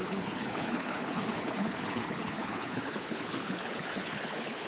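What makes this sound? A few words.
stream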